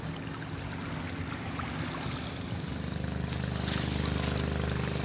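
A boat engine droning steadily over wind and surf noise, growing louder about three seconds in.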